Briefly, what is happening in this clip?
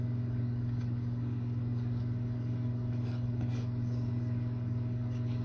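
A low, steady electrical hum, with a few faint, soft scrapes of a small plastic spatula scooping thick pastel paste off wax paper.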